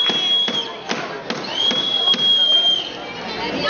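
A protest crowd with two long, steady blasts on a high-pitched whistle, one at the start and a longer one from about two seconds in. Sharp cracks beat through it about two to three times a second. Voices rise into a chant near the end.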